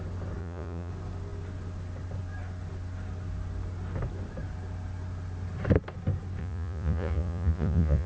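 Steady low electrical-sounding hum with a sharp knock about six seconds in and a few softer knocks near the end.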